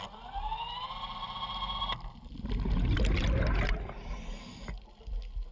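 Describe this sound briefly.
Underwater sound of scuba diving with a diver propulsion scooter.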